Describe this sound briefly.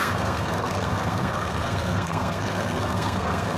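Chicken pieces in tomato gravy simmering in a large aluminium wok, a steady bubbling, with a few light knocks.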